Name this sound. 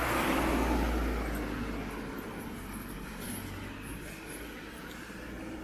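car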